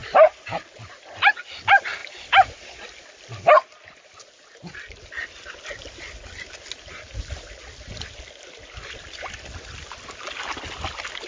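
Dog barking, about six sharp barks in the first four seconds, then stopping.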